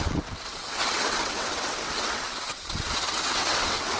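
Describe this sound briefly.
Skis carving on groomed snow, a hiss that swells and fades with each turn, with wind buffeting the microphone.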